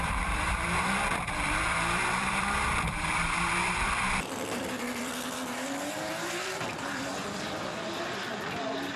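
Turbocharged Chevrolet Opala straight-six drag car at full throttle down the strip. The engine's pitch climbs again and again as it pulls through the gears, heard loud and close from a camera on the car's side. About four and a half seconds in, the same run is heard quieter and from further off at trackside.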